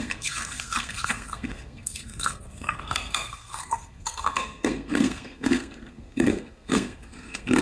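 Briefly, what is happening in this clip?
A person biting and chewing hard clear ice cubes.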